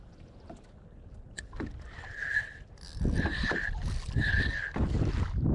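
Spinning fishing reel being wound in, with a short squeak repeating about once a second, over wind rumble on the microphone.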